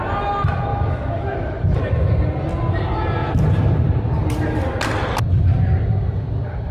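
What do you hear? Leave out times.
Soccer ball being kicked on artificial turf in a large echoing indoor hall: a handful of sharp thuds spread out.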